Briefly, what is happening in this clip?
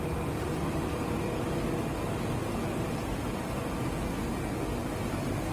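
Heavy diesel road-construction machinery running steadily at a loud, even level, a low engine hum under a dense, continuous noise, with engine tones drifting slightly in pitch.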